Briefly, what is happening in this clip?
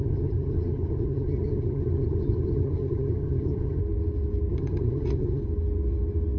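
Cabin noise of a Boeing 737 airliner taxiing: a steady low rumble from the jet engines at taxi power and the wheels rolling on the taxiway, with a constant mid-pitched hum over it.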